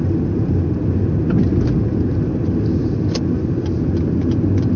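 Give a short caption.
Car engine and road noise heard from inside the cabin while driving.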